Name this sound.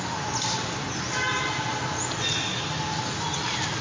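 birds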